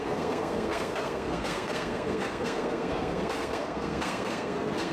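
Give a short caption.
R46 subway train pulling out of the station.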